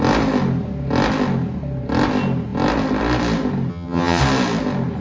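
Motorcycle engine revved in repeated short throttle blips, about one a second, the pitch rising and falling with each.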